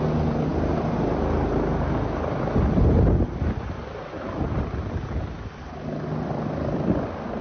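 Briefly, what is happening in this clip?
Helicopter running close by: a loud, steady rush of turbine and rotor noise.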